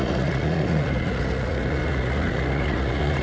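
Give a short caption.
An engine running steadily at a fairly constant speed, a continuous loud drone.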